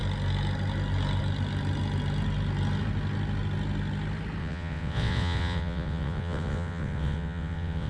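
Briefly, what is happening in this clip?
Diesel engine of heavy earthmoving machinery running steadily.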